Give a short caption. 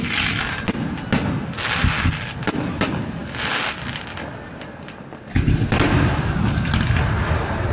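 Fireworks display.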